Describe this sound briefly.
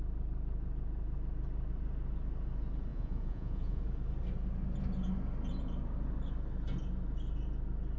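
Car driving on city streets, heard from inside the car: a steady low engine and road rumble.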